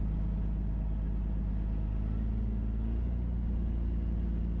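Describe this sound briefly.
Diesel engine of a triaxle dump truck running steadily as the truck drives along a dirt track.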